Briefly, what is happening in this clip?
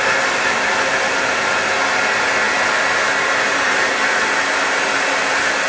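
Handheld hair dryer blowing steadily at close range onto a window screen, a constant rushing hiss with a faint steady motor hum, heating a heat-activated screen patch to bond it.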